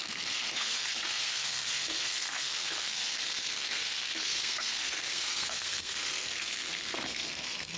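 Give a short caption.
Sliced onions and sweet peppers sizzling in hot oil in a frying pan, a steady loud hiss, with light scrapes as they are stirred.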